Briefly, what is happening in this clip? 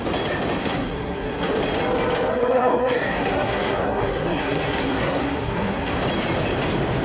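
Empty ballast hopper cars rolling past close by: a steady rumble and clatter of steel wheels on the rails.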